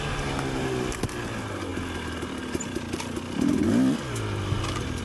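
Off-road dirt bike engine under the rider's throttle: revs drop just after the start, the bike pulls along at low revs, then one short burst of revs about three seconds in before settling again. A few sharp knocks and rattles from the bike over rough ground.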